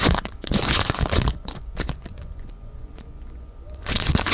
Stretching a piece of plastic
Stretch, Hands, Plastic